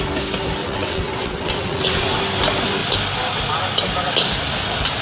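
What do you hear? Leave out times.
Noodles being stir-fried in a charcoal-fired wok.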